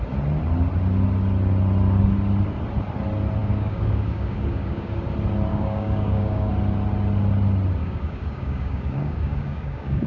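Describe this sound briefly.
Heavy diesel engine of yard equipment revving up and holding.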